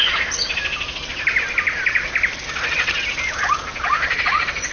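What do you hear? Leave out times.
Several wild songbirds chirping and singing at once, short calls overlapping one another.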